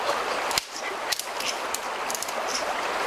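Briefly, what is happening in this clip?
Steady rush of stream water, with a few short sharp crackles of branches and leaves as they are pushed aside.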